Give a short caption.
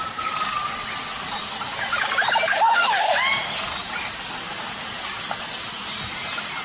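Forest birds singing.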